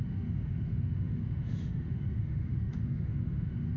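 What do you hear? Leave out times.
Steady low drone inside an airliner cabin in flight: engine and airflow noise with no change in pitch.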